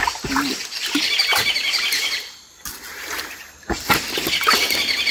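A bird trilling twice, each trill about a second and a half long, with a few sharp knocks and splashes from sticks and hands in the water hole.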